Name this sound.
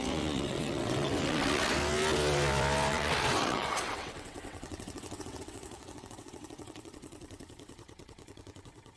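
motorcycle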